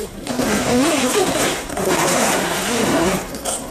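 The zipper of a padded instrument case being unzipped around its edge, one continuous run from about half a second in until shortly before the end.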